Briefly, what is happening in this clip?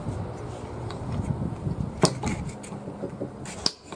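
Irregular metallic clicks and knocks on a wooden workbench as the cutting disc on an angle grinder is changed by hand.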